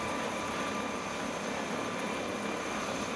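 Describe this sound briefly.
Bell 412 helicopter flying overhead, the pitch of its rotor and turbines sliding down and back up as it manoeuvres.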